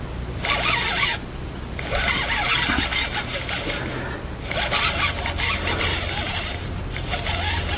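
Fishing reel being cranked in short spells, a zipper-like rasping whirr that starts and stops several times, while the angler retrieves a fish he fears has come off. A low steady hum joins about halfway through.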